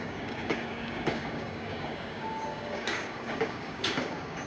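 Passenger train on the station tracks, giving a steady rumble broken by a few sharp, irregular clicks.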